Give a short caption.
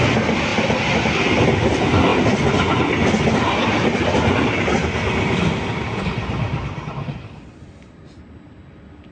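Electric-hauled container freight train running past on the rails, its wheels clattering over the rail joints.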